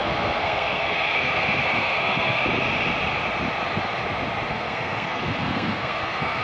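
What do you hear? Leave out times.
Airbus A330-300 airliner's twin turbofan jet engines at landing power during the flare and touchdown: a steady jet rush.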